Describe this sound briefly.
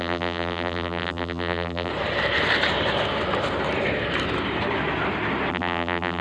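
Steady, even running noise from heavy machinery on a mine site, with a few faint knocks.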